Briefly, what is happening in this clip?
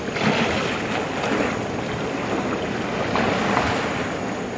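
A person swimming in a shallow river, the kicks and strokes splashing, over the steady rush of the flowing water.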